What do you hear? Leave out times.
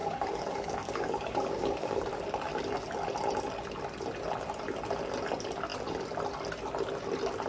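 Water running steadily with fine splashing and crackling.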